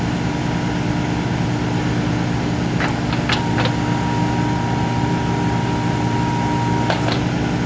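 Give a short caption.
New Holland E26 mini excavator's diesel engine running steadily under hydraulic load as the boom, arm and bucket are worked, with a hydraulic whine that comes and goes. Several sharp metal clunks come from the digging linkage.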